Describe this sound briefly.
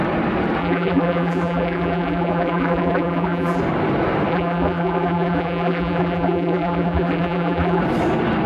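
UPS Boeing 767-300F freighter's jet engines running as it rolls out on the runway after landing: a steady, loud rumble.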